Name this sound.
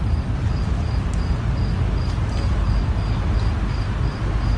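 cricket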